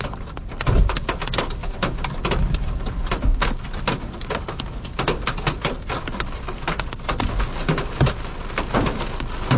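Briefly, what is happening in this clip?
Rain pelting a car's windscreen and body, heard from inside the car as a dense patter of drop ticks.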